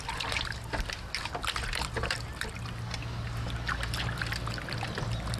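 Water sloshing and splashing in a metal basin as hands scrub a raw oxtail, with many irregular wet splashes.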